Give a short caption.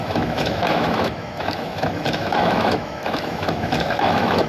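Homemade motor-driven cigarette injector machine working through its filling cycle, rattling continuously.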